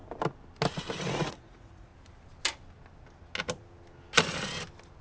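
Cordless electric ratchet spinning out 8 mm bolts in two short runs, about a second in and again a little past four seconds, each with a thin high whine. Small metal clicks of the socket and bolts fall between the runs.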